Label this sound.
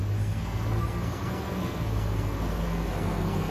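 vehicle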